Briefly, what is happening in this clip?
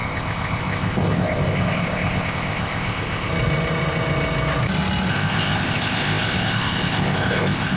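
Diesel engine of a JCB 3DX backhoe loader running, heard in several separately cut shots with abrupt changes in the engine sound between them.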